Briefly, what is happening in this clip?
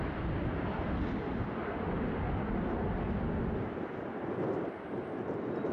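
Airbus A340-300's four CFM56 jet engines at takeoff power as the airliner climbs away, a loud steady rumble whose higher hiss gradually fades as it recedes.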